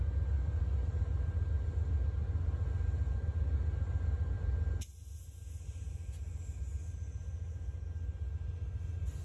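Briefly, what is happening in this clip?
Amtrak GE P42DC Genesis diesel locomotives pulling a passenger train away from a station, a loud, steady low engine rumble.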